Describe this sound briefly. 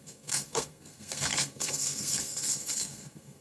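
Small scissors snipping through cardstock: a run of short crisp snips, irregularly spaced, cutting notches into the flaps of a box blank, with the rustle of the card sheet being turned and handled between cuts.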